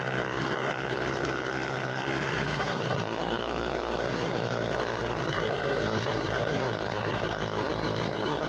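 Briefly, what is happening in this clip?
Paramotor engine and propeller running in flight.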